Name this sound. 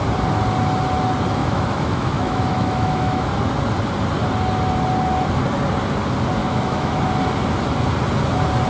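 level crossing alarm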